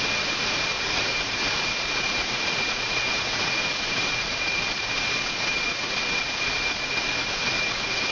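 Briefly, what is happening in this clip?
FM radio receiver static.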